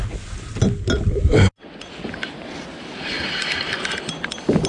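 A couple of sharp knocks over a low rumble of handling, then, after an abrupt cut, a spinning fishing reel being wound, its gears whirring with a fine rapid ticking, and a single dull thump near the end.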